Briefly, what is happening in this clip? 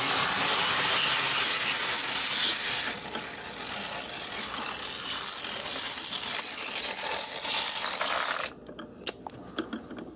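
Model train locomotive running.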